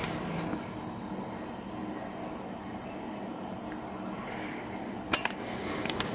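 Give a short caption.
A steady, thin high-pitched whine like insects.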